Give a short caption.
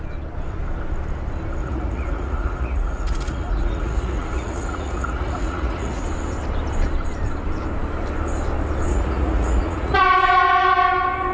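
Newag Dragon E6ACTd locomotive approaching on its diesel engine, which runs steadily and grows louder as it nears.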